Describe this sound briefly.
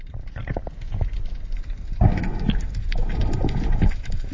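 Water sloshing and gurgling against a camera as it moves underwater and along the surface, with a low rumble throughout and several louder swells of water rushing.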